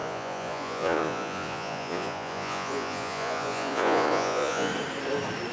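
Radio-controlled model cars running on a hall track, their motors whining in tones that glide up and down, with a sharp knock about half a second in and a louder bang about three and a half seconds in.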